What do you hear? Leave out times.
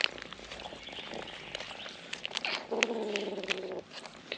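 Stray cats eating, with many short crunching clicks of food being chewed.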